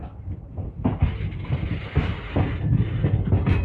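Indian Railways express passenger coach running on the track: a steady rushing noise with irregular sharp knocks and clatter from the wheels on the rails.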